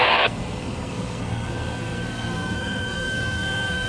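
A short burst of radio static that cuts off sharply, then the faint hiss of the aircraft radio and intercom feed, with a faint steady whine coming in about one and a half seconds in.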